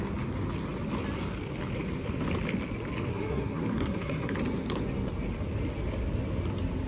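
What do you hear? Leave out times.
Busy city street ambience: road traffic running past.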